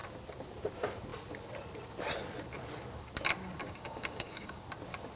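A few faint, sparse metal clicks and ticks as a pinch bolt on the transmission shift linkage is worked loose, the clearest a short cluster about halfway through, over a steady low background hiss.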